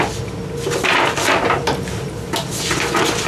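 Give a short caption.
Papers being handled on a desk.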